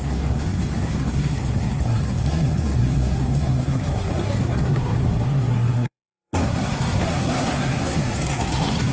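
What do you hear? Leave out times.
Engines of classic American muscle cars idling and pulling away slowly, their exhaust running steadily.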